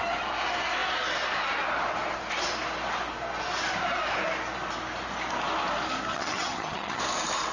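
HD520EV ceiling-mounted garage door opener running as it raises the sectional garage door. The motor and door give a steady mechanical noise with a few short clicks and rattles along the way.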